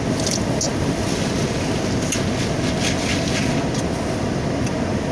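Steady low rumble with a faint hiss and a few light ticks, one sharper click about two seconds in.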